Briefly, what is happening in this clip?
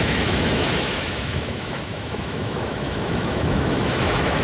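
Sea surf breaking and washing up a sandy beach.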